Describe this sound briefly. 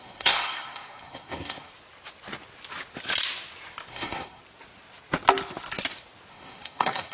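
Firewood being split with an axe on a stump chopping block.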